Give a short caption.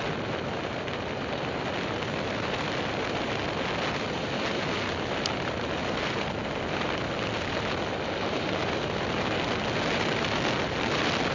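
Airflow rushing over a hang glider–mounted camera's microphone in flight.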